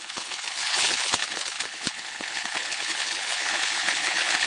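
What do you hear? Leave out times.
Green beans sizzling and crackling in hot olive oil in a ceramic-coated frying pan.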